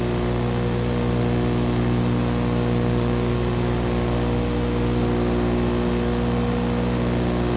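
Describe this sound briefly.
Low, steady electrical hum with a faint hiss, unchanging throughout.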